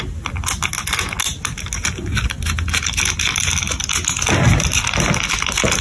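A red-handled precision screwdriver turns a small machine screw through 3D-printed plastic parts into a nut, making a run of quick, irregular light clicks and ticks.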